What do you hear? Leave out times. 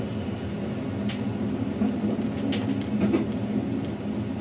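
Narrow-gauge Rhaetian Railway electric train running along the track, a steady rumble of wheels on rail with a low hum underneath. Sharp clicks now and then as the wheels pass rail joints.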